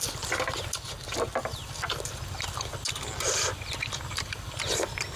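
People chewing and smacking their lips while eating, a run of irregular wet clicks and crunches.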